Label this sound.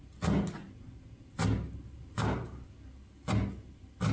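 knocking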